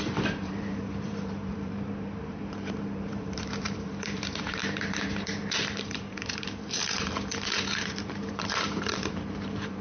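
A Pokémon card booster's wrapper and paper sleeve crinkling and tearing as they are pulled open by hand, in irregular bursts of crackles that are busiest in the second half.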